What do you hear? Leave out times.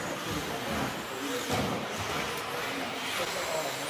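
A pack of electric 2WD RC buggies racing together: the motors and gears whine, rising and falling over and over as the cars accelerate and brake, with sharp knocks from cars landing jumps and striking the track.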